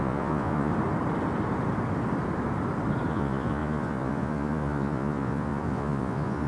Contención Island Day 68 inner northwest - Walking to the sounds of Contención Island Day 68 Saturday March 13th
The Poplars High Street Elmfield Road North Avenue
Green and blue
bins in a back-alley
Ivy drapes the wall
Pigeons peck at the cobbles
two display
one is lame
England, United Kingdom, 13 March, ~10:00